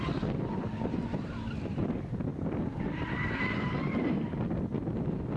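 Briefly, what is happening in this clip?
Car being driven hard sideways through corners while drifting: the engine runs at high revs with tyres squealing.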